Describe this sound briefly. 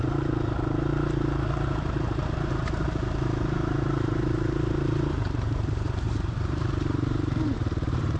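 KTM 500 single-cylinder four-stroke dirt bike engine pulling along a trail.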